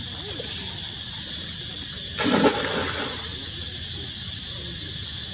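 Macaque splashing in a shallow pool of water: one brief burst of splashing about two and a half seconds in, lasting under a second, over a steady high background hum.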